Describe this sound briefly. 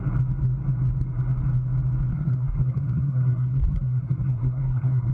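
Steady low rumble of wind buffeting a bicycle-mounted action camera's microphone, mixed with road and tyre noise from a road bike rolling at about 20 mph in a pack.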